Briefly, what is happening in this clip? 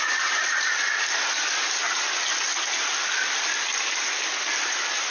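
Heavy rain pouring down, with runoff streaming off a roof edge and splashing onto the ground.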